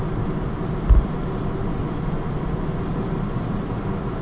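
Steady low outdoor background rumble, with one brief low thump about a second in.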